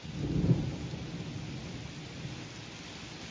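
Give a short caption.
Thunderstorm.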